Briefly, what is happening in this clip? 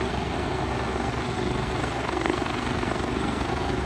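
Helicopter running on its helipad, its engine and rotor noise steady, with no change in pitch or loudness.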